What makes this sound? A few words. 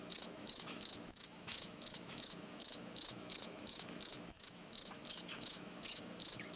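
cricket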